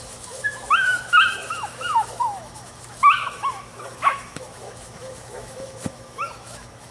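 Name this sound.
puppy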